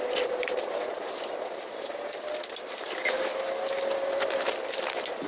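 Light clicks, taps and rustling from hands handling a small-engine ignition coil and a paper spacer sheet by the flywheel, with a faint steady hum underneath.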